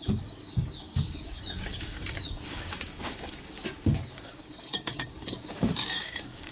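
A small bird chirping, a quick run of short falling notes over the first couple of seconds, amid scattered clinks and knocks of dishes and utensils.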